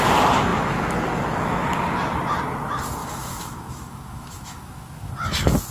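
Crows cawing a few times, growing fainter. Near the end, a dog snorting a couple of times with its nose pushed into the snow.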